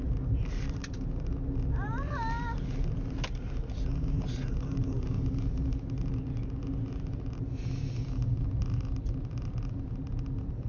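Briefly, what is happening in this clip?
Road noise inside a moving car: a steady engine hum over a low rumble of tyres on the road.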